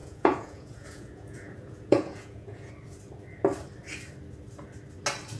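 A metal spoon knocking against a steel bowl while flour is scraped out: about five sharp, irregularly spaced taps, each followed by a short metallic ring.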